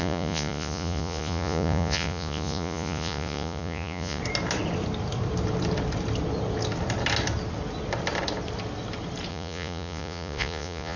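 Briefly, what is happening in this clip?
A thin stream of water pouring from a plastic watering can's spout into a shallow plastic saucer, splashing and trickling steadily, with scattered small clicks and drips.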